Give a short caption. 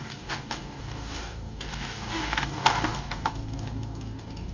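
Small objects rustling, clicking and clattering as a cluttered cabinet and its drawers are rummaged through.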